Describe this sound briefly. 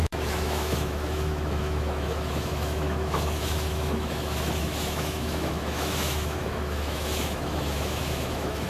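Motorboat engine running underway: a steady low drone with a constant tone above it. Wind buffets the microphone and water rushes past.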